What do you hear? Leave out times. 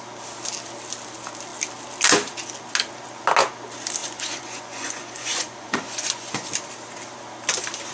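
Cardboard mailing tube being opened by hand.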